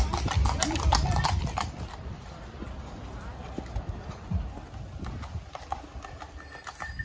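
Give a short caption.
Horses' hooves clip-clopping at a trot on a tarmac road, a busy run of sharp strikes from more than one horse.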